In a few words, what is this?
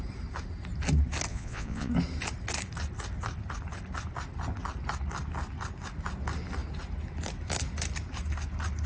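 rabbit chewing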